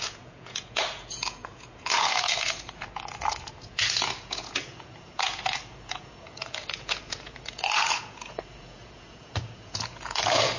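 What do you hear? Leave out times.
Hands handling plastic candy packaging and toys: an irregular run of short crinkling, rustling and clacking sounds, with brief quieter gaps between them.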